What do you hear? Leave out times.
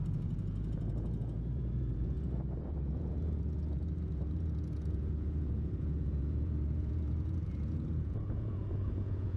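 Motorcycle engine heard from the riding bike itself while moving in traffic, its pitch rising and falling with throttle and gear changes over a steady rush of road noise.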